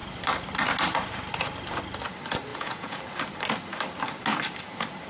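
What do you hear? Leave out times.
Scattered light clicks and taps of hands and a small screwdriver on the plastic bottom panel of an MSI gaming laptop as its screws are being removed.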